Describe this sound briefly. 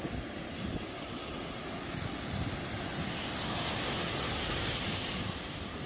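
Surf breaking and washing up a sandy beach, with strong wind rumbling on the microphone.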